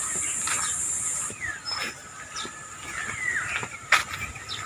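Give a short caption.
Rural outdoor ambience.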